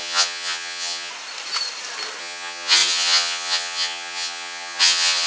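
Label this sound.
impact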